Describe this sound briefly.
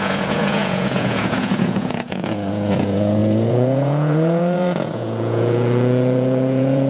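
Rally cars at full throttle on gravel stages, engines repeatedly revving up and dropping back through gear changes, with loose gravel and dirt noise under the tyres.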